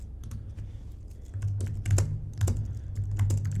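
Typing on a computer keyboard: a string of irregular key clicks as a short phrase is typed, over a low steady hum.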